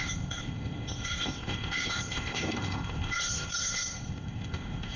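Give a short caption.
Metal harness fittings (D-rings and clips on the rebreather harness webbing) clinking and ringing as the harness and counterlung are handled.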